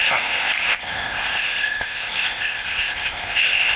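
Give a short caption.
Zip-line trolley running fast along the steel cable with wind rushing over the helmet camera, a steady whirring rush that eases as the rider slows.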